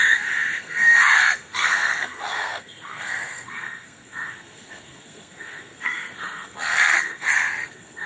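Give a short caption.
A group of house crows cawing.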